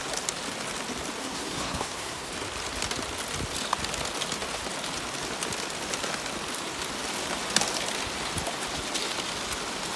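Broken sheets of thin new sea ice tinkling and clinking as the floating plates are shuffled against each other: a dense, steady patter of tiny high clicks, with one sharper click about seven and a half seconds in.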